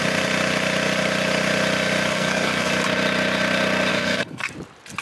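A steady engine running, a constant hum of several tones over a hiss, which cuts off abruptly about four and a half seconds in; a few faint clicks follow near the end.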